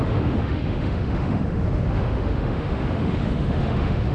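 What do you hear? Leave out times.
Heavy wind noise buffeting the microphone of a skier's action camera during a fast downhill run, a steady loud rush strongest in the low end.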